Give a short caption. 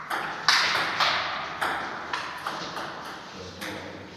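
Table tennis rallies: a celluloid ball clicking off rubber rackets and a Stiga table in quick succession, each hit ringing on in a reverberant room, with short lulls between points.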